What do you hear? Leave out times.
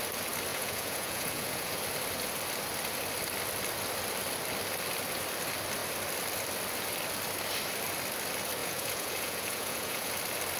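Steady rain falling on grass and trees, an even hiss without let-up, with an occasional faint tick of a drop striking something close.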